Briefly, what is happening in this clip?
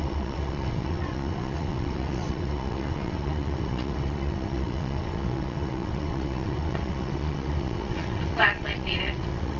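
Steady low rumble in the cabin of a Boeing 737-800 on the ground, an even engine and air-system noise with no change in pitch or level.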